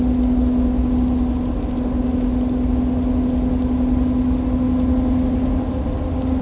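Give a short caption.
Car interior noise while cruising at steady highway speed: a steady droning hum over a low road rumble.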